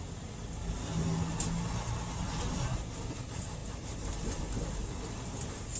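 Semi truck's diesel engine running at low speed, a steady rumble heard from inside the cab as the truck moves slowly.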